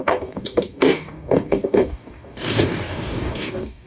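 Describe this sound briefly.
Unpacking a cardboard box: packing paper and wrapping rustling and crinkling, with cardboard scraping and hard parts clacking as they are lifted out and set down.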